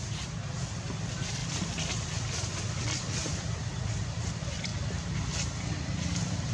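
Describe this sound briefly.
Steady low hum with indistinct background voices, and short scratchy rustles.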